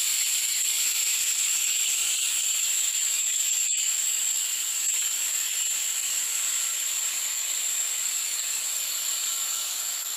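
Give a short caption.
HDPE pipe extrusion line running: a steady high-pitched whine over a constant hiss from the extruder and its tank machinery, with faint intermittent tones beneath.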